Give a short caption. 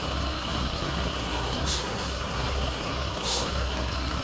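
Wheel loader's diesel engine running steadily as it carries a giant dump-truck tyre on its tyre handler.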